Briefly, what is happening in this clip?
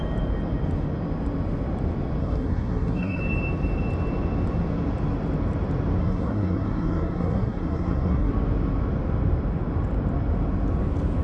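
Steady low rumble of a large railway station hall.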